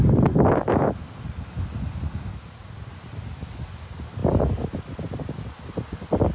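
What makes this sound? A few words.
wind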